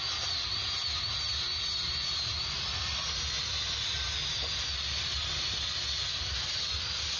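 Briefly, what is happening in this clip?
Angle grinder grinding a steel knife blade, its high motor whine dipping and recovering over and over as the blade is pressed against the disc and eased off.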